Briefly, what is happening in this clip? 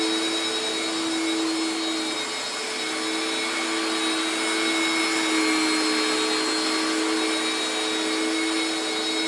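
Upright carpet washer running as it is pushed back and forth over a rug: a steady motor hum and whine under a rushing suction hiss, the hum wavering briefly a few times.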